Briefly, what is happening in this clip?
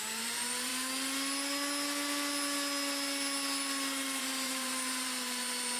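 Washing-machine motor run through a speed controller.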